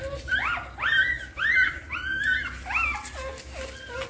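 Several newborn puppies crying with high, arching squeals that rise and fall in pitch, overlapping several a second, as the hungry litter jostles to suckle from their mother.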